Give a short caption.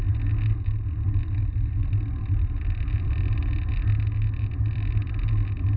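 Wind buffeting the microphone of a camera on a moving track bike, together with tyres rolling on the concrete velodrome surface.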